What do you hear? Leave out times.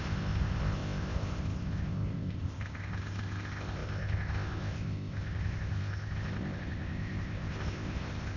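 Allis-Chalmers 5015 compact tractor's diesel engine revving up and settling back again, over and over, as it pulls under load on a chain to drag a stuck garden tractor out of mud.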